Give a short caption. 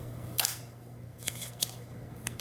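Scattered sharp clicks and taps of hands handling an Apple Watch Hermès, its steel case, leather band and metal band connectors and buckle, over a steady low hum.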